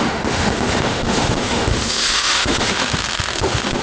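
Fireworks going off in a rapid, irregular string of sharp bangs, with a dense hissing crackle about two seconds in.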